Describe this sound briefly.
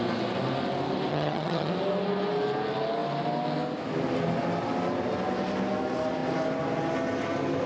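Several racing car engines lapping a circuit, overlapping, each repeatedly revving up as it accelerates out of a corner and dropping back as it shifts or brakes.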